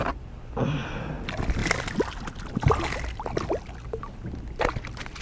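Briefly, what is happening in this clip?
Water sloshing and splashing around a kayak, with scattered sharp knocks and splashes.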